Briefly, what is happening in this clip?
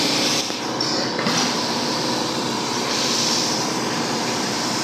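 Automatic blow moulding machine running: a steady mechanical hum with a hiss of compressed air that swells and dies away several times, and a few brief knocks.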